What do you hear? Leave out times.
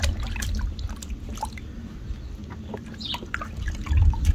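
Water splashing and dripping in a plastic tub as a puppy is bathed by hand: many small, irregular splashes and drips as water is scooped and rubbed through its fur.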